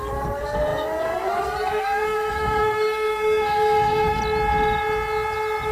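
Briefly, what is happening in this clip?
More than one old motor-driven civil defence siren heard from afar. One is already holding a steady tone while another winds up.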